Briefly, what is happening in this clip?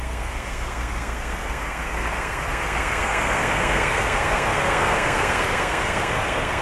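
Wind buffeting the microphone with a low rumble, over a steady rushing noise.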